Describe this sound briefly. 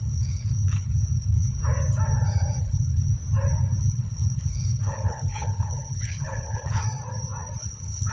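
Deep, unsteady low rumble of the Artemis I Space Launch System rocket climbing on its solid rocket boosters and core-stage engines, heard from many kilometres away.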